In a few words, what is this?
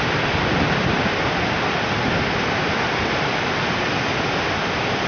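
surf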